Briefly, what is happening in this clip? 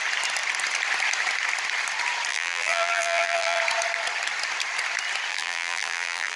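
Audience applauding: dense clapping with many sharp individual claps.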